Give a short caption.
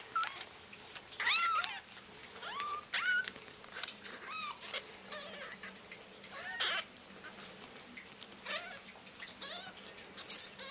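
A litter of newborn kittens mewing.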